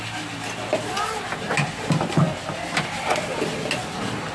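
Scattered clicks and a few knocks from a CRT television's circuit board being handled and moved about on a wooden workbench, the loudest two knocks about two seconds in.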